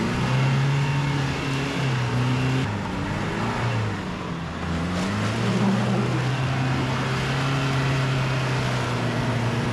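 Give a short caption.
A 4x4's engine revving hard as it churns through deep mud, with mud flung from the spinning tyres.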